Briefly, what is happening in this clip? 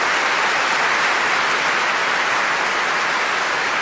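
Large concert-hall audience applauding.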